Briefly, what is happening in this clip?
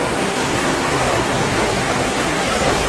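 Heavy ocean surf breaking and washing over shoreline rocks: a steady, dense rush of white water with no single wave standing out.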